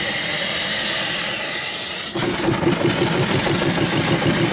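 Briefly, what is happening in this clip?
Homemade single-cylinder vertical steam engine (3-inch bore, 4-inch stroke) being started on steam.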